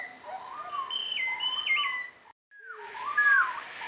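Several overlapping bird-like whistles: short two-note calls and up-and-down glides at different pitches, repeating over and over. The sound cuts out completely for a moment a little past the middle, then resumes.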